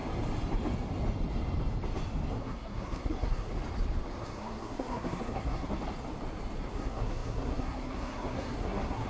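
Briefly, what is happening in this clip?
A long freight train of container wagons rolling past close by, the wheels rumbling and clattering over the rails without a break.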